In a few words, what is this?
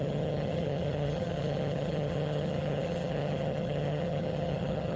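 skid-steer loader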